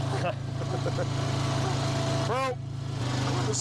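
Honda quad bike engine running steadily while riding across pasture, its note dropping slightly about three seconds in as the throttle eases. A single short, loud call cuts in over it about two and a half seconds in.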